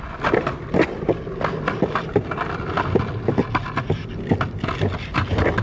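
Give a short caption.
Skateboard wheels rolling on a concrete sidewalk.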